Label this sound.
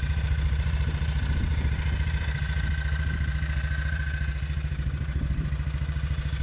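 motorcycle engine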